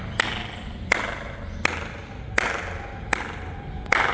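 Hand claps by one person, six of them about three-quarters of a second apart. Each clap is followed by a long echo ringing back from the stone dome overhead.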